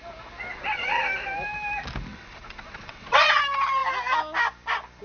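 A chicken squawking as it is held: a shorter call about half a second in, then a loud, harsh squawk about three seconds in, followed by broken squawks and another loud one at the end.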